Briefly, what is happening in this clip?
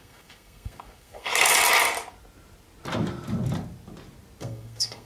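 A lace curtain swept aside and a window opened.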